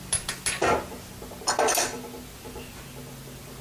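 Steel rod clicking and clinking against the steel rollers and guide plates of a rod bending jig as it is bent round and taken out. A run of sharp clicks in the first second is followed by a louder cluster of metallic clinks with a short ring about two seconds in.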